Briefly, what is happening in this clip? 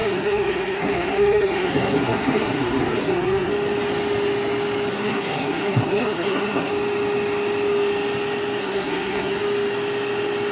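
A few knocks and clatters.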